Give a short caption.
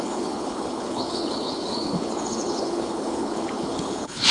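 Small forest birds giving short, high chirping calls now and then over a steady low outdoor hiss.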